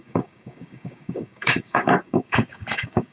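A quick run of light knocks and clatters from small objects being handled on a desk. They get louder and sharper from about halfway through, then stop shortly before the end.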